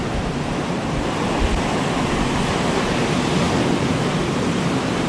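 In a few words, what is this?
surf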